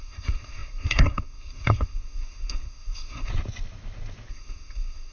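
Footsteps of a person clambering over rocks and a concrete wall, a run of low thuds with faint clicks, and two sharp knocks, one about half a second in and one about one and a half seconds in.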